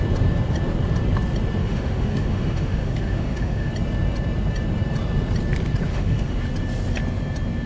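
Steady low road and engine rumble heard from inside a moving car's cabin, with a faint, evenly spaced ticking running through it.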